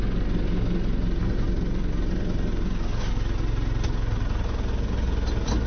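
Caterpillar 426 backhoe loader's diesel engine running steadily, heard from inside the cab.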